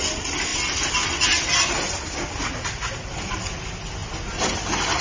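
High-pressure water jet from a hose spraying onto a motorcycle, a steady hiss that splatters unevenly as the stream moves over the bike.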